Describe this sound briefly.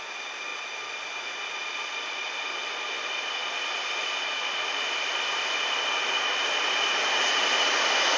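Ex-NS 1600/1800-class electric locomotive hauling a passenger train, approaching on the line: steady train noise with several high, steady whining tones, growing louder throughout.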